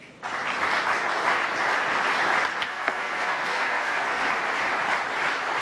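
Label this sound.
applause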